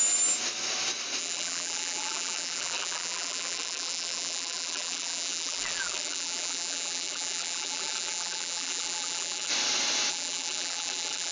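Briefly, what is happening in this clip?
JetCat model jet turbine starting up.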